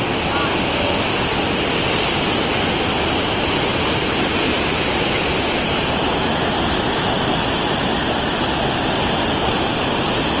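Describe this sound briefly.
Steady rush of whitewater cascading down a rocky canyon below, an even roar of falling water with no breaks.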